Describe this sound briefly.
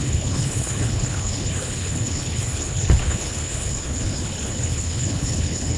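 Steady outdoor background hiss.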